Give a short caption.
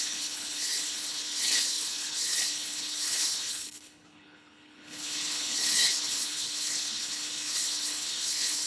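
Cordless drill spinning a rotary brush inside a cylinder bore of a cast-iron Jaguar XK engine block, scouring off surface rust.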